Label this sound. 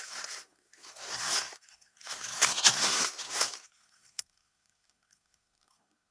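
leaf rustling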